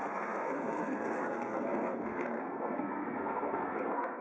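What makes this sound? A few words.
jet aircraft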